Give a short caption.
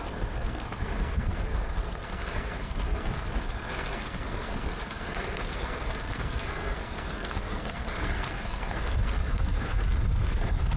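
Wind buffeting the microphone of a camera carried on a moving road bike.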